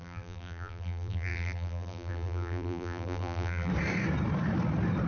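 Short bird calls, several times, over a low rumbling noise that swells about three and a half seconds in and becomes the loudest sound.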